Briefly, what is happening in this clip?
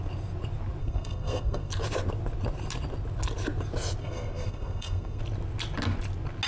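A person chewing and crunching a meal of rice and pickled vegetables close to a clip-on microphone, with irregular crisp clicks and smacks throughout; one sharp click late on is the loudest.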